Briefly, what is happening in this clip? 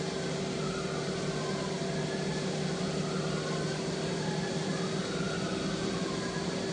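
Daewoo Puma 12L-B CNC lathe running.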